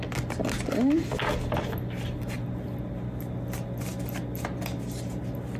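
A tarot deck being shuffled by hand: a run of quick, irregular card clicks and flicks.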